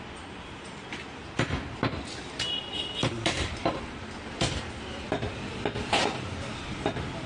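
Butcher's blade chopping goat meat: about a dozen sharp, irregular chops, roughly two a second, starting about one and a half seconds in.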